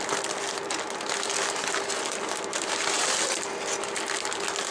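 Clear plastic bag around the model kit's plastic parts sprues crinkling as it is handled, a steady run of small crackles.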